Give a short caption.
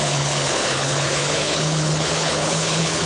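International Harvester Classic Super Stock pulling tractor's turbocharged diesel engine running flat out under load while dragging the weight-transfer sled.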